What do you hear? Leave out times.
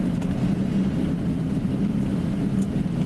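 Airbus A350-900 taxiing, heard inside the passenger cabin: its Rolls-Royce Trent XWB engines at taxi power give a steady low rumble, with a few faint ticks.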